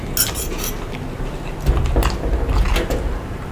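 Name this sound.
spoon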